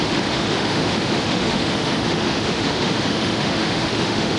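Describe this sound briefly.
Steady, even hiss with no distinct sounds in it: the noise floor of an old recording.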